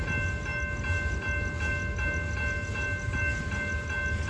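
Union Pacific freight train of autorack cars rolling past at close range: a steady low rumble of wheels on rail with a steady high ringing held over it.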